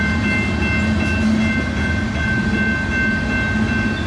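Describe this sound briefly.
Freight cars of a CSX mixed freight train rolling past at steady speed, wheels clacking over the rail joints with a continuous low rumble. Steady high-pitched ringing tones sit over the rumble.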